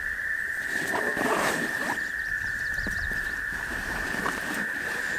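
Frogs trilling in a steady, high-pitched chorus, with rustling and a few clicks as a waxed canvas backpack is packed and closed.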